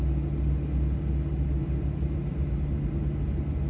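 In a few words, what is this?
jet engine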